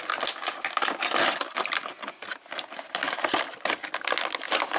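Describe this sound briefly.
Clear plastic blister packaging crackling and clicking in quick, irregular bursts as two toothed plastic Beyblade ripcords are pulled out of their tray by hand.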